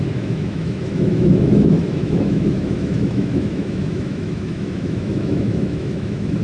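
Thunder rumbling, with a louder swell about one and a half seconds in, over steady rain.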